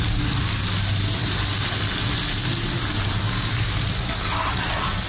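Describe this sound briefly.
Liver and skin fry cooking in oil and masala in a pan, a steady sizzle.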